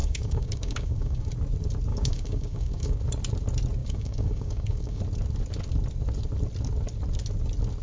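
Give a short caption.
Hearth fire crackling, with irregular sharp pops and snaps over a steady low rumble.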